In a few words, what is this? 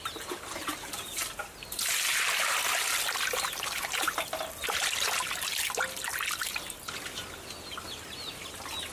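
water splashing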